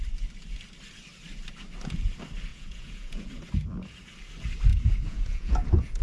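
Water sloshing and low thumps and knocks around a boat while a hooked smallmouth bass is played on a bent rod, with a steady high hiss behind. The thumps grow busier from about four and a half seconds in, as the fish fights hard.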